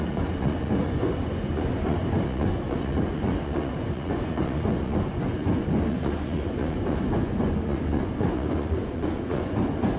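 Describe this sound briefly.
Hankyu electric train pulling out.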